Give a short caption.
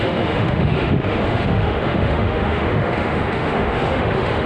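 Engine of a ration delivery truck running steadily at idle.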